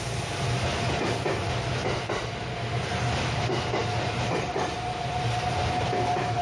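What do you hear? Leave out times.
285-series sleeper electric train pulling out and running past at close range, its wheels clattering steadily over the rail joints.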